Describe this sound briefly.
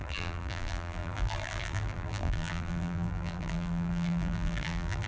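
A kitten's paws and claws scrabbling and scratching on a sisal rope scratching post and hardwood floor as it pounces on a swinging ribbon toy, giving scattered sharp scratches and taps.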